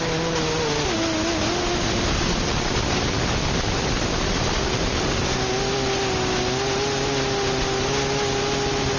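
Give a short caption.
Race quadcopter's electric motors and propellers whining in flight over a loud rush of wind.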